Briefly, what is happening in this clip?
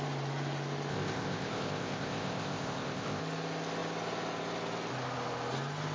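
1965 White Freightliner cabover's straight-piped Cummins NHC-250 inline-six diesel under way, heard from the cab: the engine note climbs, falls sharply and climbs again several times as the truck works through its gears.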